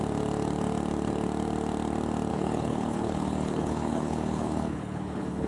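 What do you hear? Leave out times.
2016 Honda Super Cub 110's single-cylinder four-stroke engine running through a Kitaco classic down muffler while riding, its pitch shifting with the throttle.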